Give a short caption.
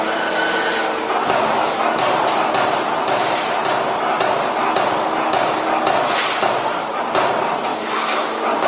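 Finnpower F5-25 SB CNC turret punch press punching sheet metal.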